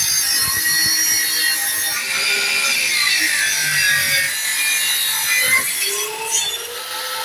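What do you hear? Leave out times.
Bench-mounted circular saw (table saw) ripping a wooden plank lengthwise, a steady whining cut.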